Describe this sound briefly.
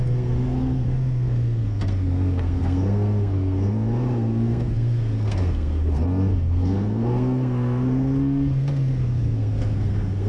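Car engine driven hard through an autoslalom course.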